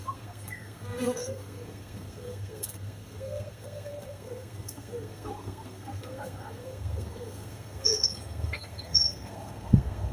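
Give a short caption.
Hens clucking softly in short, low, wavering calls while they forage.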